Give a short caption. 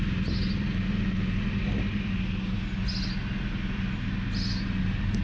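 Deutz-Fahr 5115 DF TTV tractor's 3.8-litre four-cylinder diesel idling steadily, with a small bird chirping again and again.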